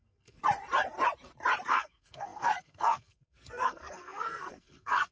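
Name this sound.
dog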